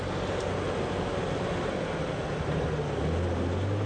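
Off-road Jeep engine running steadily under a loud, broad rushing noise that starts abruptly just after the start; the engine note steps up slightly about three seconds in.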